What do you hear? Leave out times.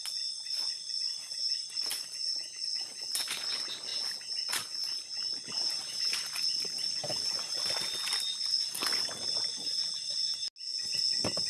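Night insect chorus, a steady high-pitched trill, over irregular rustling and crunching of footsteps pushing through undergrowth.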